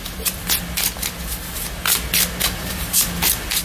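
A deck of tarot cards being shuffled by hand, a quick irregular run of soft card clicks and flutters.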